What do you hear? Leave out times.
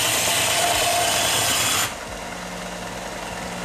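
Power tool grinding through tack welds on stainless steel exhaust tubing, so the pipe can be separated and raised closer to the chassis.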